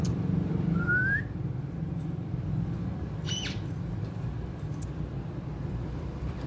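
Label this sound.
parakeet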